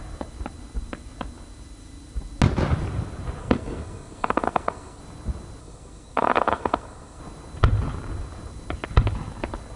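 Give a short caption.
Aerial firework shells loaded with strobe stars, launching and bursting.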